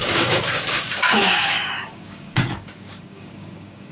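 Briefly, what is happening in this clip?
Hand-turned pepper mill grinding black pepper.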